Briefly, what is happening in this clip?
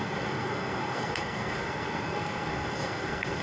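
A few scattered sharp clicks of plastic pony beads knocking together as a bead is strung onto the cord.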